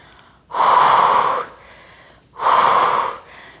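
A woman breathing audibly into a close clip-on microphone while exercising: two breaths, each about a second long, with a short pause between them.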